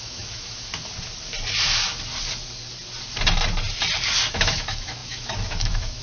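Layered flatbreads sizzling on a hot griddle: a steady light sizzle with small clicks, and two louder stretches of sizzling and handling about one and three seconds in as each bread is turned over by hand.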